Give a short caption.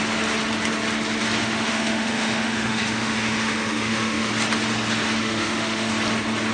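Horizontal hydraulic baler running.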